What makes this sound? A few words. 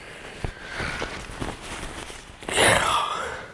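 human groan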